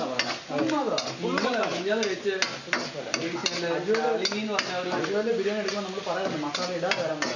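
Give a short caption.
A spatula stirring and scraping a thick vegetable curry around a large black wok, in repeated strokes with frequent clacks of the spatula against the pan.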